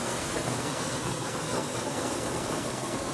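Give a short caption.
1913 Aveling & Porter 10-ton steam roller working up a steep hill on the road, a steady, even noise with no clear beat.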